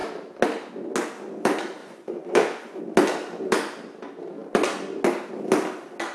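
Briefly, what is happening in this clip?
Stickhandling on plastic dryland flooring tiles: a hockey stick blade knocks a ball from side to side and slaps the tile surface.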